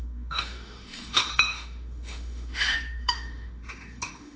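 A handful of light metal clinks, some with a brief ring, as a steel adapter sleeve is slid onto a transmission output shaft and set against a steel holding-fixture bracket. A steady low hum runs underneath.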